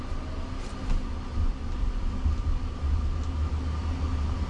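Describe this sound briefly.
Cabin noise of a Jaguar I-Pace electric car driving on city streets.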